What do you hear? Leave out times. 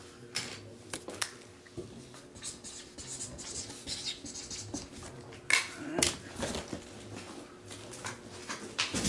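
Handling of packaging.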